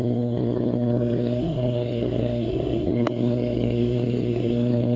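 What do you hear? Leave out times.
Honda CBR600F4i inline-four engine idling steadily at an even pitch while the bike lies on its side after the crash.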